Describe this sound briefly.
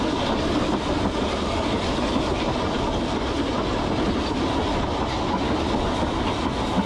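Vintage electric tramcar of the Manx Electric Railway running along the narrow-gauge track, a steady rumble and rattle of wheels and car body.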